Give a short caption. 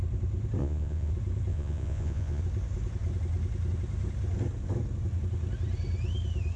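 ATV engines running steadily.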